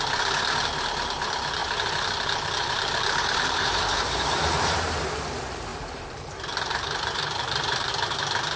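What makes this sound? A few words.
diesel engine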